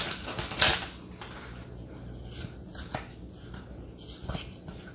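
Sticker packet torn open with two short rustling tears in the first second, then faint soft ticks as the stickers are pulled out and flipped through by hand.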